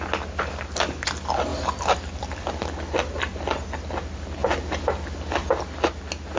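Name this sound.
chewing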